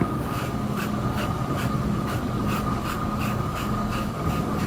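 Flat paintbrush scrubbing white fabric paint into cloth in short, faint scratchy strokes, about two or three a second.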